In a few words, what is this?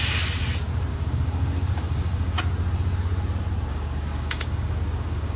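refrigerant hiss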